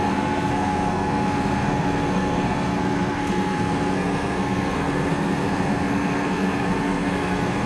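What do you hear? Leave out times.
Heavy diesel engine of construction machinery idling steadily, with a constant whine over it.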